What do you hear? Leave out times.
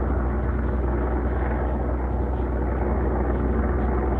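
Steady low drone of an aircraft engine, unchanging in pitch and level.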